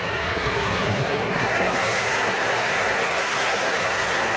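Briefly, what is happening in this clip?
Passenger train passing close by at speed.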